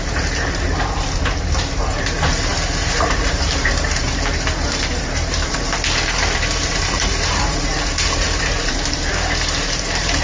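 Salmon fillets sizzling in hot oil in a nonstick pan, a steady sizzle with scattered small crackles that grows a little louder as more fillets go in.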